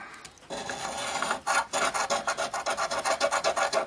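A heavy copper coin scratching the coating off a lottery scratch ticket in rapid back-and-forth scraping strokes, starting under a second in.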